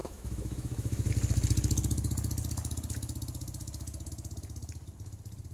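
An engine passing by, rising quickly to its loudest about one and a half seconds in and then slowly fading.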